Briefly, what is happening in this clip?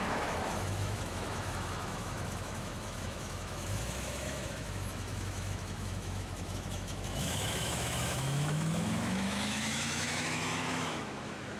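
Vintage Cadillac Eldorado's V8 engine running at low speed close by.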